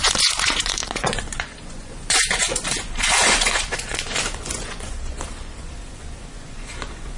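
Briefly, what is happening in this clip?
Foil trading-card booster pack wrapper crinkling and tearing as it is opened.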